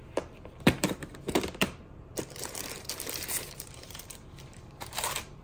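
Clear plastic storage-caddy drawer clicking and knocking as it is pulled open and handled, a few sharp clicks in the first two seconds, then a rustle and crinkle of plastic wrapping as the booklets and packaged tools inside are lifted out.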